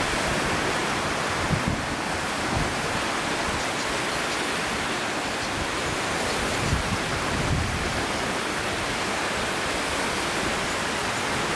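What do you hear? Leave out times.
Steady rush of sea surf and wind, with a few brief low thumps of wind buffeting the microphone.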